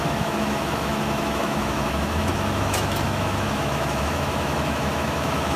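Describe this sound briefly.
Truck-mounted concrete mixer pump running steadily with an even engine hum, with two brief sharp ticks well apart.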